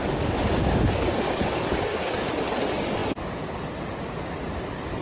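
Creek water rushing and splashing over a low rock ledge waterfall, close to the microphone. About three seconds in it drops suddenly to a quieter, steadier rush.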